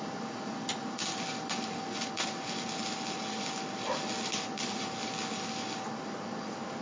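Wire-feed welder arc crackling and popping unevenly for about five seconds as a bead is run on a steel go-kart frame, starting about half a second in and stopping about five and a half seconds in. The welder is at a turned-down power setting.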